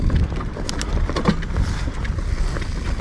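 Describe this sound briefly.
Mountain bike ridden down a dirt forest singletrack: tyres rolling over the trail under a constant low rumble of wind on the microphone.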